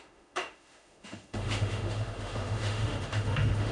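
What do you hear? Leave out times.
Scattered metallic clinks and knocks of bicycle bottom-bracket parts and tools being handled.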